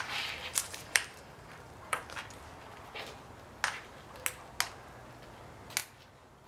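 Celluloid-style ping-pong ball clicking against paddles, the table and the concrete driveway during a rally: a dozen or so sharp, irregular clicks, with a quick cluster of bounces near the end.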